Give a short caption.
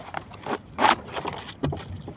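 Choppy sea water sloshing and slapping against the hull of a small outrigger boat, in irregular surges, with wind on the microphone and a few sharp knocks from the boat.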